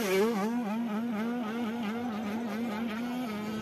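Motocross dirt bike engine revving close by, its pitch rising and falling about three to four times a second as the rider works the throttle, then holding steady near the end.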